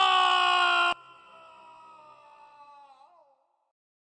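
A loud crying wail, its pitch sagging slightly, that cuts off sharply about a second in. A quieter, lower trailing wail follows, wavering near the end and fading out by about three and a half seconds.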